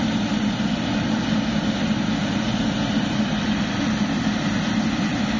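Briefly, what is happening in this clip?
Boeing 777-300ER's GE90 jet engines running steadily at low power, a constant rushing noise with a steady low hum that neither rises nor falls.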